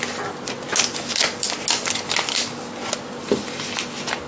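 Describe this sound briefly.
Clear protective plastic film being handled and peeled off a new smartphone, giving irregular crackling clicks over a faint steady hum.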